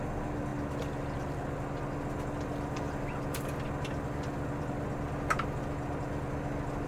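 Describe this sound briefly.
Fishing boat's engine and hydraulic longline hauler running steadily as halibut gear is hauled.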